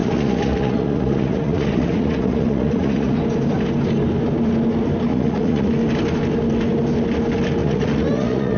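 Ikarus 260.50 city bus under way, heard from inside the passenger cabin: its diesel engine runs at a steady pitch under road noise and light rattles of the body.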